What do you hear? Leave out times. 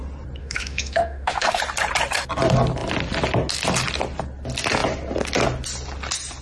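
Food-preparation sounds.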